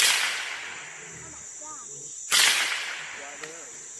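Two gunshots about two and a half seconds apart, each cracking sharply and then echoing away over a second or more.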